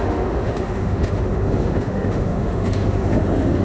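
Steady low outdoor background rumble with a few faint clicks, no distinct machine running.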